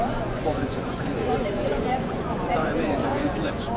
Plato Filozofskog fakulteta 2, (The Faculty of Philosophy) Belgrade